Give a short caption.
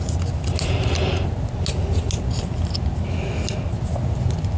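Plastic Mega Bloks building bricks clicking and knocking as they are handled, fitted together and set down on a tabletop: scattered sharp clicks.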